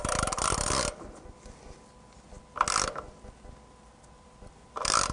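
Hand ratchet clicking in three bursts, a long one of about a second, then two short ones, as it draws the flywheel bolt onto the crankshaft a little at a time.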